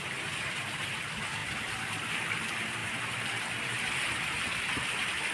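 Fountain jets splashing: a steady rush of falling water.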